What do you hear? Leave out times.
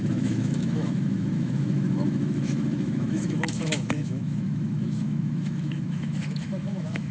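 Indistinct voices of a crowd of reporters over a steady low background hum, with scattered clicks and knocks from handheld microphones being moved as the huddle breaks up.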